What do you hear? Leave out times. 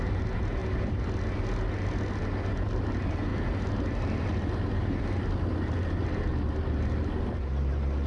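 All-terrain vehicle's engine running while driving, a steady low drone that shifts in pitch a few times.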